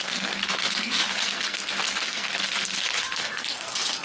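Plastic candy wrappers crinkling and crackling as king-size Reese's packs are handled and set into a plastic basket.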